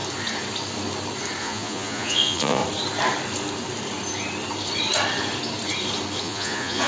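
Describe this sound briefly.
Curry broth simmering gently in a pan over a low gas flame, with a few soft plops and clicks as fried rui fish pieces are set into it.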